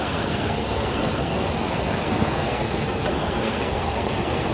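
Steady rush of flowing river water, with a couple of faint ticks.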